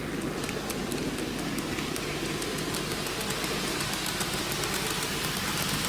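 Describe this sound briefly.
Microace N-gauge Meitetsu KiHa 8000 series six-car model train running on track: a steady rattle of small wheels on the rails, thick with rapid fine clicks.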